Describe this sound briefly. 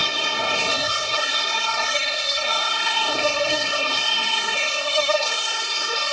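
Fire engine's two-tone siren (German Martinshorn) sounding steadily, alternating between a high and a low note, as the truck drives up on an emergency run.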